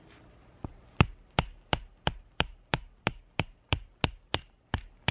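Split firewood being batoned with a knife: a wooden baton knocks the knife's spine in an even run of about a dozen sharp strikes, roughly three a second, driving the blade down through the pine to make kindling. The strikes start just over a second in and stop near the end.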